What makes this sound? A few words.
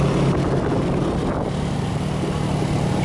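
ATV engine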